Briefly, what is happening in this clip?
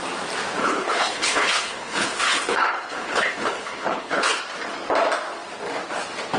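Irregular clicks, knocks and light clatter of hands and tools working a sport bike's plastic fairing panels and their fasteners during fairing removal.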